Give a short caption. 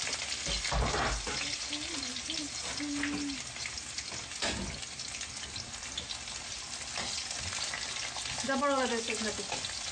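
Vegetables sizzling as they fry in hot oil in a pan, stirred now and then, with the utensil clicking and knocking against the pan.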